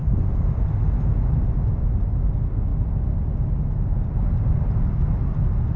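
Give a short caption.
Low, steady rumble of a car in slow stop-and-go traffic.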